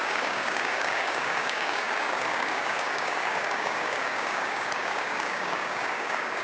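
Large theatre audience applauding: a sustained, steady round of clapping that eases slightly near the end.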